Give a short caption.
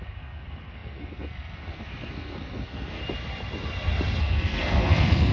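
Boeing C-17 Globemaster III's four turbofan engines at takeoff power as the jet rolls, lifts off and climbs away.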